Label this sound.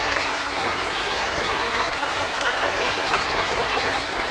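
stream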